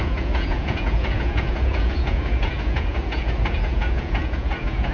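Disneyland Railroad steam train rolling across a trestle bridge: a quick, steady run of wheel clicks and knocks over a low rumble.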